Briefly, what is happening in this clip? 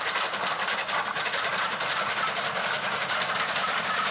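Bulleid West Country class steam locomotive and its train of coaches passing close by: exhaust and hiss from the engine and clatter of wheels over the rail joints.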